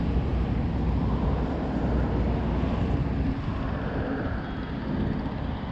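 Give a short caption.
Steady roadside traffic noise, with vehicles swelling past a couple of times and wind rumbling on the microphone.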